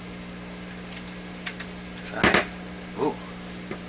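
Powered-up PYE 39HC valve shortwave receiver with a steady hum, broken by two loud sharp pops close together about halfway through, then a brief short sound and a faint click, while the intermittent fault is being hunted.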